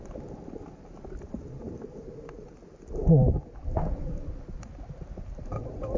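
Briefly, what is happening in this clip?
Muffled underwater sound from a microphone held below the surface: a low, churning rush of moving water that swells and fades.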